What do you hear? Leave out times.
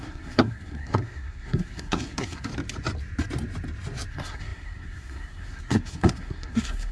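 Plastic yogurt cups and food containers being handled and set down inside a fridge: irregular light clicks and knocks against the shelves and door rack.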